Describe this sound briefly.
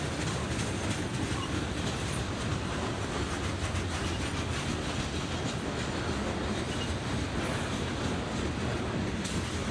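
Freight cars of a mixed freight train rolling past over a road crossing: a steady rumble and clatter of steel wheels on the rails.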